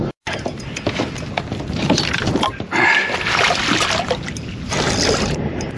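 A big bream splashing at the surface beside a kayak as it is played in and scooped into a landing net, with scattered sharp clicks and knocks, the loudest about two seconds in. The sound cuts out for an instant near the start.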